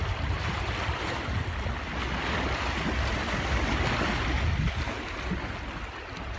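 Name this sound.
waves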